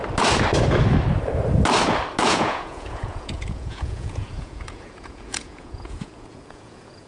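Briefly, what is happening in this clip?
Pistol shots on an outdoor range: about a dozen sharp reports, mostly fired two at a time.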